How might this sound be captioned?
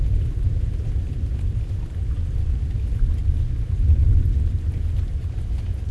Thunder, distant cracking and rolling, light rain, wind, Toronto. Roof mounted CS-10EM mics.